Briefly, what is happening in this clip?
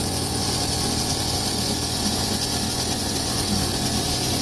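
Old Mamod toy steam traction engine running steadily under steam, belt-driving a Meccano threshing machine: a steady mechanical whir of spinning pulleys and gearing with light rattling and a high hiss.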